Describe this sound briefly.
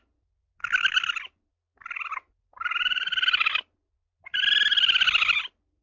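Weasel calling.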